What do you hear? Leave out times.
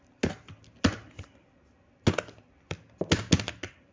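Computer keyboard keys struck: a handful of separate clacks.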